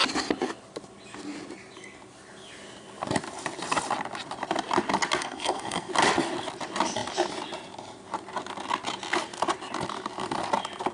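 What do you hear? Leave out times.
A cardboard model box and its plastic packaging being opened and handled: scrapes, rustling and sharp clicks, with a few louder knocks along the way.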